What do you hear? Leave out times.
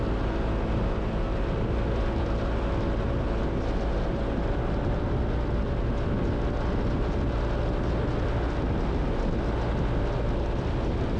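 Motorcycle running steadily on the move, its low engine rumble mixed with wind and road noise.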